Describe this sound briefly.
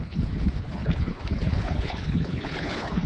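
Wind buffeting the microphone in uneven gusts, over small waves lapping against shoreline rocks.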